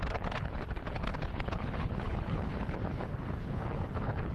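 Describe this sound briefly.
Steady wind rush buffeting the microphone of a camera on a moving motorcycle, with the motorcycle's running and road noise underneath.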